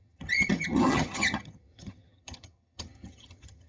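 Mini paper trimmer's cutting arm pressed down through a strip of cardstock: a loud, crunching cut lasting about a second, starting about half a second in, followed by a few light clicks as the arm is lifted and the strip is taken out.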